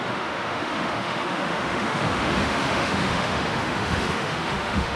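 River water rushing over a shallow riffle around a kayak, with wind rumbling on the microphone from about a third of the way in.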